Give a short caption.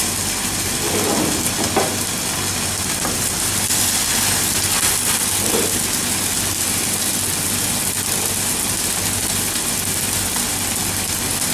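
Chicken-mince burger patties sizzling in hot oil on a non-stick tawa: a steady crackling fry.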